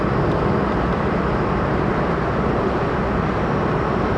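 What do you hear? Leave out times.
A car driving at expressway speed: steady tyre and road noise with engine hum, heard from inside the car.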